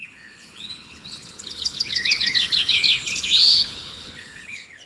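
Small aviary finches chirping and singing: a quick run of high chirps and a short trill about two seconds in, over a low steady rumble.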